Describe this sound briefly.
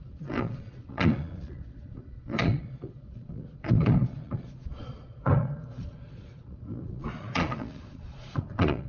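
Irregular metal clunks and knocks, with some scraping, as a lawn tractor's mid-PTO drive shaft coupler is pushed and twisted against the mower deck's splined input shaft. It will not seat because the splines are not lined up. One strike late on leaves a short metallic ring.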